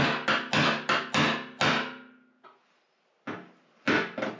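Hammer tapping a steel fuel-pump lock ring around on top of a new steel fuel tank. About nine quick metallic taps come in the first two seconds, and the tank rings after them. After a pause a few more taps follow near the end. The lock ring is too small and will not go under the tank's clasps.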